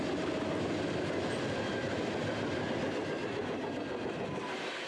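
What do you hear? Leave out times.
Norfolk Southern freight train approaching with its locomotive air horn sounding.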